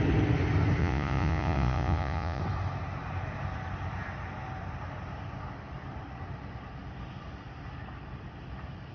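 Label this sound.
train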